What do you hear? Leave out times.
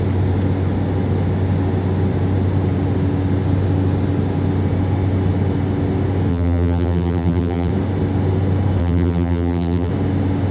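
Steady cabin drone inside an Embraer E190 in flight: the GE CF34-10E turbofan engines and rushing air, a strong low hum with a few faint steady tones above it and an even hiss.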